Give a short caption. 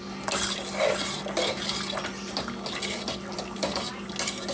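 A spoon stirring chunky stew in a stainless steel pot, knocking and scraping against the pot's sides in irregular clinks, over a steady low hum.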